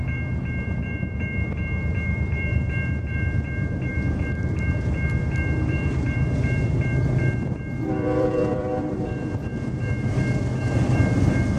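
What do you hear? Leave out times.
Norfolk Southern freight train's diesel locomotives rumbling steadily and growing louder as the train approaches.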